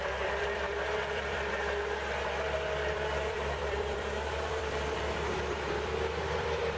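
Self-propelled flax puller running steadily as it pulls standing flax: a constant engine hum with a whine that wavers slightly in pitch.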